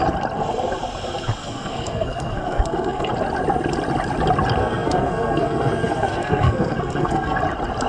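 Scuba divers' exhaled bubbles from their regulators, a steady underwater bubbling and gurgling with a few short clicks.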